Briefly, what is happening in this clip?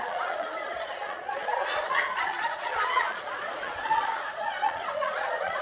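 Canned laughter: many voices laughing and snickering together without a break.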